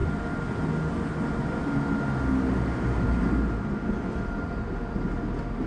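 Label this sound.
diesel train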